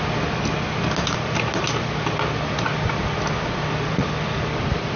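Light, irregular plastic clicks, about eight of them, mostly in the middle stretch, from a 3D-printed Mercedes-Benz-style column gear shifter stalk being worked by hand.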